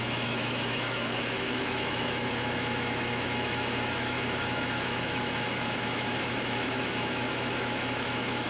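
Electric fans running: a steady whirring hum with a few unchanging tones over it.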